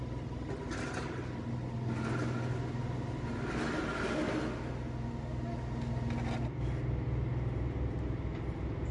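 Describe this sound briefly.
A steady low engine hum runs throughout.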